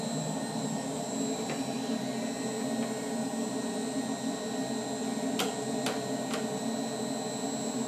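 Blower of a Rotronics Flow Scan air-filter flow bench running steadily, a dense motor drone with a high whine, while a motorcycle air filter is swapped on its test plate. Three sharp clicks come near the end as the filter is handled and seated.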